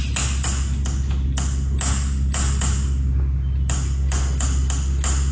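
Light, irregular metallic clicks and taps, some seventeen of them each with a short ring, as small hand tools work at the e-bike's handlebar brake-line fitting.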